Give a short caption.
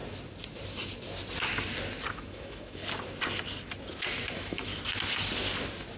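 A sheet of paper being handled over a steel printer flatbed.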